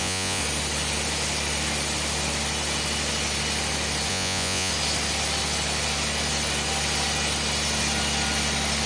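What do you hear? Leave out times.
Band sawmill running steadily while sawing a large trembesi (rain tree) log.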